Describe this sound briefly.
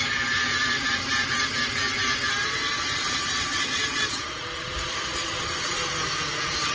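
Handheld angle grinder grinding a curved steel band, the motor's whine wavering up and down in pitch as the load on the disc changes, with several short dips in loudness.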